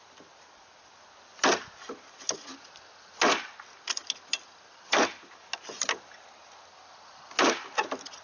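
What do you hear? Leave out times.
Flat-ground Junglas large knife chopping hard into a knot in a wooden 2x2.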